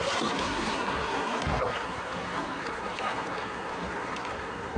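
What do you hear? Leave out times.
Steady rush of the Kenai River's current flowing and lapping around a wading angler close to the water surface, with a couple of brief low thumps.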